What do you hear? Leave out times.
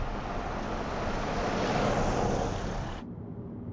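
Car driving past on a brick-paved road.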